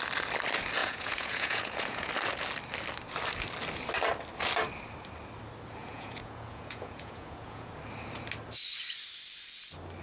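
Plastic bag crinkling and a small plastic bottle being handled as it is taken out of the bag, a few sharp crackles and clicks in the first five seconds. After that only a faint low hum remains.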